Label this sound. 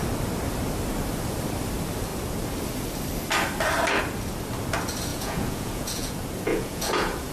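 tenon jig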